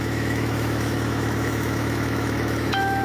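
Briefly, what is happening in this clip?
Car engine idling steadily, running to drive the alternator that powers a homemade electrolysis cell.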